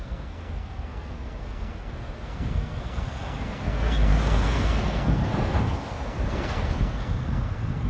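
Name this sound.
traffic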